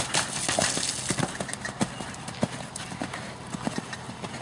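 Hoofbeats of a horse cantering on a sand arena surface, a run of short muffled thuds that are loudest in the first second and a half and fainter after.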